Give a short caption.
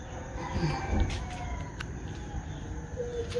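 Roosters crowing faintly.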